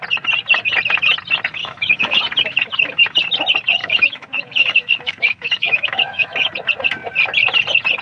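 A flock of young kampung chicks peeping continuously in a dense chorus of short high calls while they feed, with quick pecking clicks on the metal trough feeder.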